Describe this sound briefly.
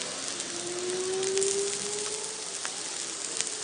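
Hot oil sizzling and crackling on a steel saj griddle made from a harrow disc as turkey cutlets are laid in to fry.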